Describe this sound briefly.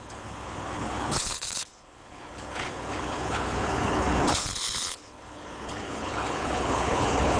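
Toyota Sequoia's engine running, heard close under the truck by its exhaust pipes.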